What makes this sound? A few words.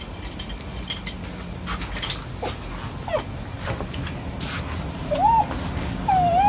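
dog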